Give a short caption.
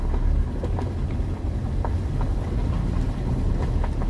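Steady low rumble of a 4x4 driving slowly along a wet gravel road, heard from inside the cab, with a few light clicks.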